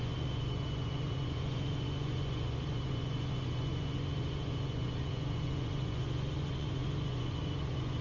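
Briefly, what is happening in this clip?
Helicopter in flight: a steady, loud drone of its turbine engine and rotors, with a thin high whine on top.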